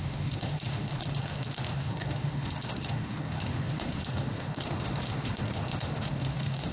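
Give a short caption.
Small outdoor brush fire of dry twigs and grass crackling, with dense, irregular pops and snaps throughout over a steady low hum.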